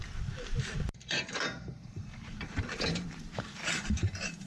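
Handling noise around a bicycle: scattered clicks and knocks, the sharpest about one and a half seconds in.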